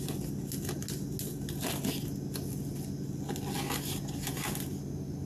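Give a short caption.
Hands handling a styrofoam plate of frozen dog treats: two light clicks.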